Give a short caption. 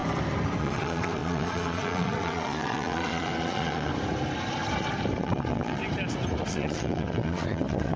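Trophy truck's V8 engine racing past.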